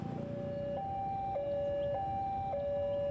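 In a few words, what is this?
level crossing alarm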